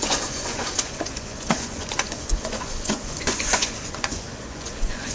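Scattered light clicks and rustles from handling, irregular and a few to the second, over a low hiss.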